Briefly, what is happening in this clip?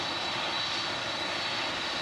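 Boeing 747-400's four jet engines running at low power as the airliner taxis: a steady jet rumble with a high whine held at one pitch.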